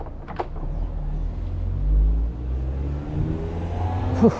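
A car accelerating on the street, its engine note rising over about a second, with wind rumbling on the microphone. A short, sharp sound comes near the end.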